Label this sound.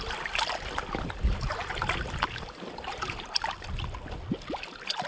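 water lapping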